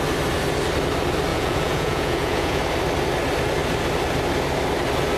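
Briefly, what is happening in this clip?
Helicopter engine and rotor noise heard inside the cabin in flight: a steady drone.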